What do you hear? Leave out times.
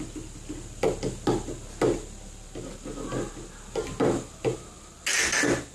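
Small plastic water pistol knocking and clicking against a plastic cup as it is held in the water to refill it.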